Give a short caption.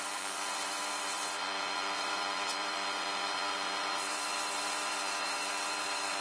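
Compressed air hissing from an air hose in on-and-off blasts.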